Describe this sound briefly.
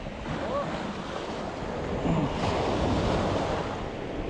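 Surf breaking and washing around a small inflatable boat, with wind rumbling on the microphone.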